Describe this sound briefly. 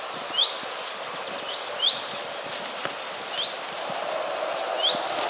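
Woodland birdsong over a steady rush of running water.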